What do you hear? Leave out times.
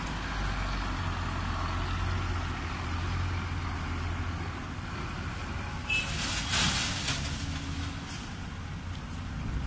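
A ten-wheel dump truck's diesel engine runs with a steady low rumble as the truck manoeuvres.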